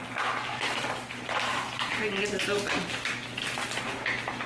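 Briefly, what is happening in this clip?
Metal measuring cups and spoons clinking and knocking against each other and against a stainless steel mixing bowl, in a run of light, irregular taps.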